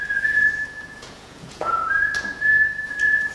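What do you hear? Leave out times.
A high, clear whistled tune played in short repeated phrases of stepping notes, with occasional knocks.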